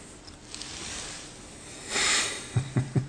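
Hands handling small metal parts of a lathe tailstock: a short breath-like rush of noise, then a quick run of about five small knocks and clicks near the end.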